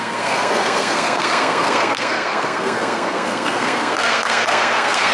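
Ice hockey rink during play: a steady hiss of skates and arena crowd, with several sharp clacks of sticks and puck.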